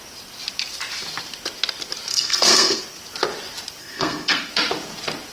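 Rustling and knocking as parts are handled in a cardboard box, with scattered clicks and one louder knock a little under three seconds in.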